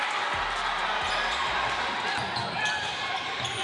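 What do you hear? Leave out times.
Basketball being dribbled on a hardwood gym floor during play, amid a steady hubbub of voices from players and the crowd.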